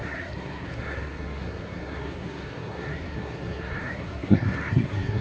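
Crows cawing, short calls repeated about once a second, with a couple of low thumps about two-thirds of the way in.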